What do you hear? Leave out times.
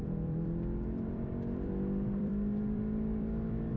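Volkswagen Golf GTI TCR's turbocharged four-cylinder engine rumbling at low speed.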